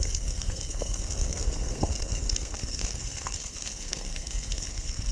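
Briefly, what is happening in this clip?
Muffled underwater ambience picked up by a submerged action camera: a steady low rumble of water with a hiss above it and scattered faint clicks.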